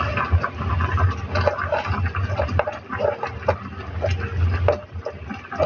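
Kitchen knife slicing red chillies into strips on a plastic cutting board: a few sharp knocks of the blade against the board among softer cutting and rustling noise, over a steady low hum.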